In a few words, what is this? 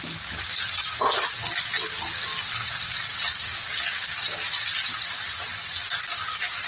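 spoon on pot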